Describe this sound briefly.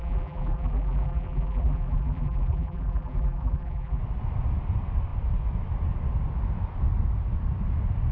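Steady rumble of a car driving along a city road: tyre and road noise, even throughout with no sudden sounds.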